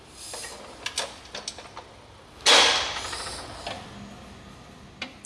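Drawer-locking mechanism of a stainless and aluminium welding table worked by hand: a control handle turns a shaft whose cams and pins engage the drawer catches. It makes a series of metal clicks and knocks, with one louder clatter a little under three seconds in that dies away over about a second.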